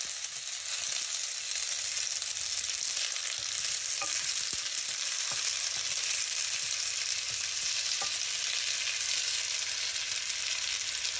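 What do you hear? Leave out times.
A dense, steady hiss that starts suddenly just before and runs on, with a few light clicks and knocks.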